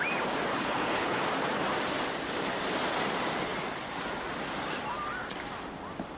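Ocean surf breaking and washing up on a sandy beach, a steady rushing wash of noise.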